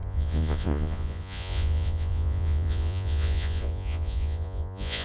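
A steady low rumble, like a nearby idling engine, under crinkling rustles of a plastic parts bag as new purge valve parts are handled, in short bursts about half a second in, around two seconds in and again near the end.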